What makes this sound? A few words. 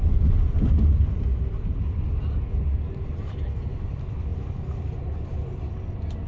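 bus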